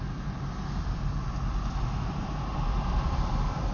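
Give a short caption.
Car driving on a city street: a steady low rumble of road and engine noise.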